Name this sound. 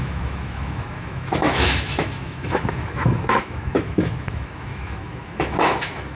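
cricket bat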